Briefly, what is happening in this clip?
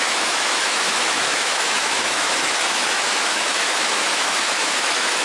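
Mountain stream rushing and splashing as it tumbles over rocks in small cascades: a steady, even rush of water.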